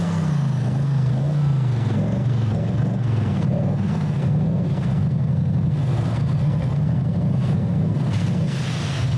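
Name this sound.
truck engine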